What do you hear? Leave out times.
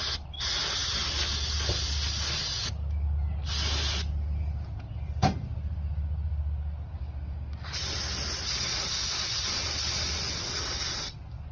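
Aerosol carb cleaner hissing in five bursts of spray.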